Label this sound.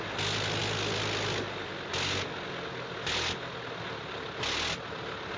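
aircraft engine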